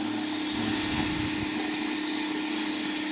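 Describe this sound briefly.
Pressure washer running with a steady hum, its wand spraying a high-pressure water jet onto house siding.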